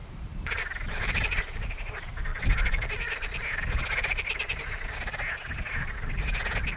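A chorus of frogs croaking in rapid pulsing calls, starting about half a second in and cutting off suddenly near the end, over a low rumble of wind on the microphone.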